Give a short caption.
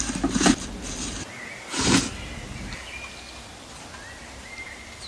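Handling noise from a handmade wooden tissue box cover built from Jenga blocks as it is lifted and turned in the hands.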